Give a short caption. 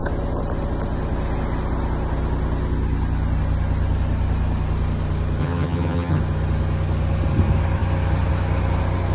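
Renault T 460 truck's six-cylinder diesel engine idling steadily, heard from inside the cab.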